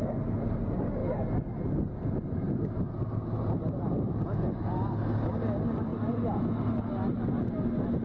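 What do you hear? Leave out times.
Fishing boat's engine running with a steady low drone, and men's voices talking indistinctly over it.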